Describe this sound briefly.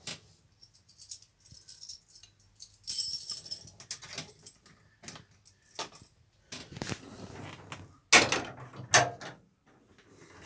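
Clicks, knocks and key rattles in a truck cab.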